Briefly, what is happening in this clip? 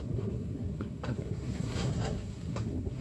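Wind buffeting the microphone, with rustling of the ice shelter's nylon fabric and scattered clicks and knocks from its frame as it is raised.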